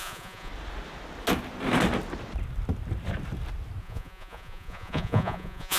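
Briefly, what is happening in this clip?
Hard plastic hatch cover of a yellow Triumph 13 sit-on-top kayak being handled, giving a few sharp clunks and knocks.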